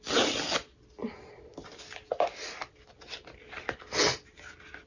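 A kraft-paper envelope being cut and torn open with a knife: two short rips of paper about four seconds apart, with light paper rustling and a sharp click between them.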